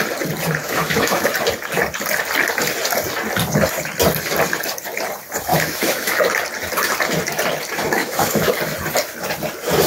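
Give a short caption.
Alabai (Central Asian Shepherd) puppy eating from a bowl: an irregular run of wet chewing and slurping smacks.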